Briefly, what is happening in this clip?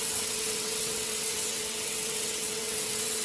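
A power tool's electric motor running at a steady speed.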